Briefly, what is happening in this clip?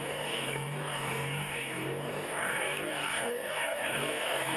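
Ford Raptor pickup's 6.2-litre V8 revving hard, its pitch climbing and dropping over and over as the truck spins donuts, with the tyres squealing and skidding on the asphalt.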